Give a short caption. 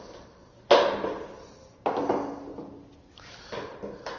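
Hand tin snips cutting through painted sheet-metal gable trim.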